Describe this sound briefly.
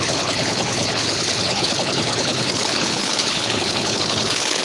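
Jacobs radial aircraft engine in a 1939 Plymouth pickup running loudly and steadily, putting out heavy smoke.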